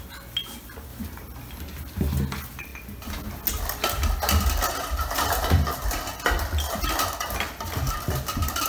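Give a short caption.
Light clicking and clattering from four-week-old golden retriever puppies playing in and around a PVC-pipe play frame hung with wooden dowels, on a tile floor.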